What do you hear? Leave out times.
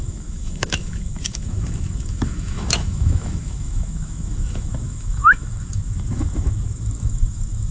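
Scattered light clicks and rustles of a freshly caught bass and the fishing gear being handled at the water's edge, over a steady faint high whine.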